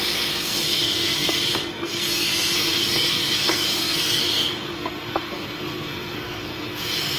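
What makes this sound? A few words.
machine noise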